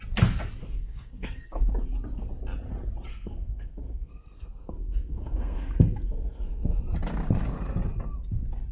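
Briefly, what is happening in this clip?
Footsteps on a hard floor and scattered knocks and bumps of handling, over a low rumble from a hand-held camera being moved.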